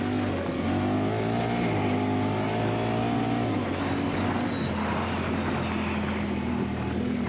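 Side-by-side UTV engine running while driving, heard from inside the open cab, its pitch shifting a few times.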